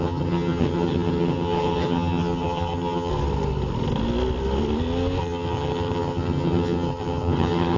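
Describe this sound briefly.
2015 Husqvarna TE125 two-stroke dirt bike engine being ridden hard, its revs rising and falling over and over.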